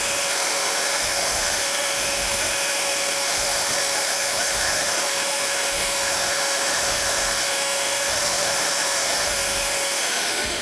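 Parkside PNTS 1500 D5 wet-and-dry workshop vacuum running steadily with an even whine over its airflow noise, and no knocking from its filter-cleaning function. Near the end it is switched off and the whine falls as the motor spins down.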